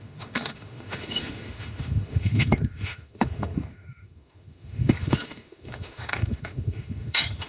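Scrap metal and plastic handled by gloved hands on dirt: scattered clinks, knocks and scrapes as pieces are picked up, turned over and set down, over a low rumble.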